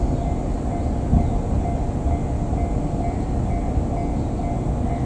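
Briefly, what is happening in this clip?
Shinano Railway 115 series electric train approaching at low speed.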